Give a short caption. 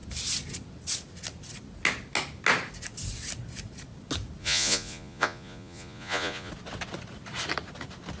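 Hands squeezing and crumbling packed scouring-cleanser powder (Ajax and Comet) in a plastic tub, with soft crunching and rustling.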